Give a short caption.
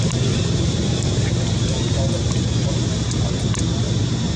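Steady low rumble of outdoor background noise.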